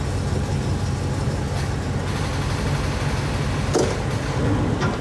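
Ford F450 delivery truck's engine idling steadily while the column shifter is worked through the gears, with one sharp click about four seconds in.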